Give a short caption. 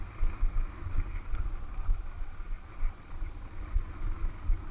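Dual-sport motorcycle ridden over a rough, rocky dirt trail: the engine runs under a constant low, uneven rumble full of jolts from the bumps and wind on the camera.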